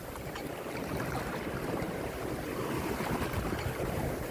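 Water rushing and splashing along the hull of a sailboat heeled over in choppy seas, slowly growing louder.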